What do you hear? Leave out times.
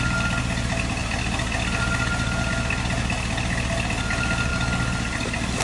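1960 Chevrolet Impala's 348 cubic-inch V8 idling steadily with a low rumble, heard at the tailpipe of its dual exhaust.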